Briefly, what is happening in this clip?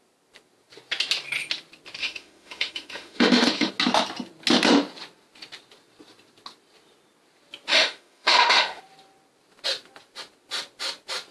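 Metallic clicks and clatter of a hand ratchet and socket extension being worked on a spark plug and pulled from the plug well, in irregular clusters.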